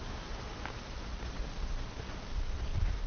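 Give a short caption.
Wind on the camera microphone: a steady hiss.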